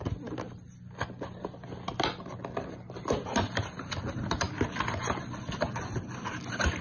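Cardboard card box being handled and its end flap pried open by hand: scattered light taps, clicks and scrapes of fingers on cardboard, a few sharper clicks in the middle.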